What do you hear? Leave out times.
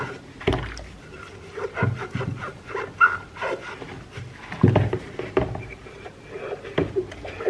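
A glass oil-lamp chimney being washed by hand with a sponge in a plastic basin of soapy water: irregular sloshing and splashing, with knocks of the glass and short squeaks as the wet glass is rubbed.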